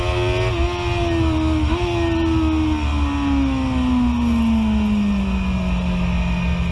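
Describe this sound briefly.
BMW S1000RR inline-four engine, heard from on board at speed.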